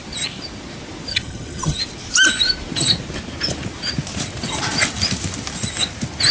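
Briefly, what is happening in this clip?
Lurcher giving short, high yaps and yelps at irregular intervals while chasing a rabbit.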